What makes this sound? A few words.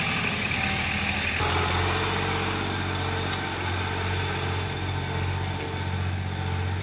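diesel engine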